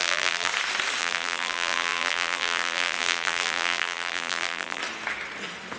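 Audience applauding, starting suddenly and dying away near the end.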